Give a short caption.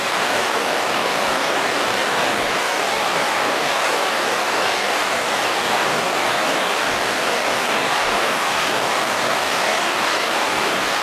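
River rapids rushing over boulders, a steady, even wash of white-water noise with no breaks or separate sounds.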